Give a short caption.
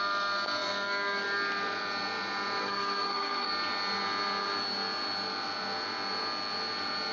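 Haas Minimill CNC milling machine.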